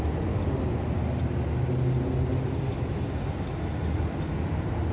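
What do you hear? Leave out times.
Freight train of covered hopper cars rolling past, a steady low rumble of wheels on rail.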